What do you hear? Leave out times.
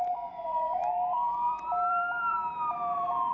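Vehicle engines running amid traffic.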